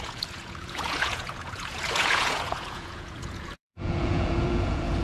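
Water lapping and splashing at the rocky bank as a released flathead catfish swims off. After a sudden cut about four seconds in, a steady low engine drone with a constant hum: a towboat's diesel engines pushing barges.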